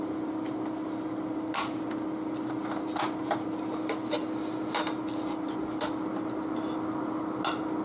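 Sharp plastic clicks and small knocks at irregular intervals, about eight in all and the loudest near one and a half seconds in, as the spring-loaded plastic clips of a TV main-board heatsink are pressed home and the board is handled. A steady low hum runs underneath.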